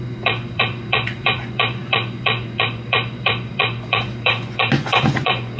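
Metronome clicking at a steady tempo, about three clicks a second, starting about half a second in.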